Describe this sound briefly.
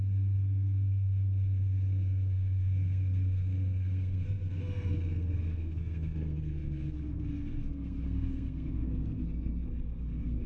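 Motorcycle engine running at a steady cruise, with wind rushing past.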